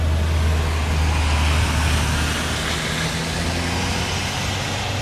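Road traffic passing on a wet road: a low engine rumble under the hiss of tyres on wet pavement. The hiss swells about one and a half seconds in and then eases a little.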